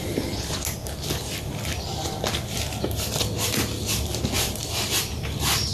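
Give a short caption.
Slime being kneaded, folded and stretched by hand: faint, irregular small clicks as it sticks and pulls apart between the fingers.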